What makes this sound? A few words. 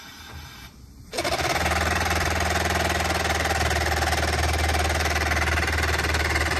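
air engine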